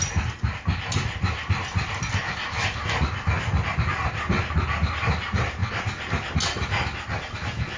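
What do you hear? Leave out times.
French bulldogs panting rapidly, the quick breaths going on throughout, with a few short clicks among them.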